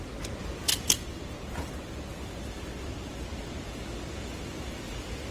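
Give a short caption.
Steady low rumble of a large airport hall.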